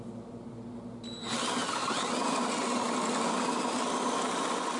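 Power drill running steadily from about one and a half seconds in, cutting the screw hole in an aluminium bracket a little deeper so the set screw's head will sit flush.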